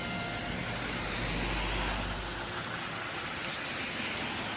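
Heavy rain falling steadily, with traffic on a rain-soaked road: a vehicle's low engine rumble swells and fades about one and a half seconds in, along with tyres on the wet road.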